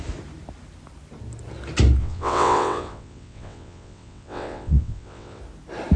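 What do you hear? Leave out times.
Heavy breathing close to a phone microphone.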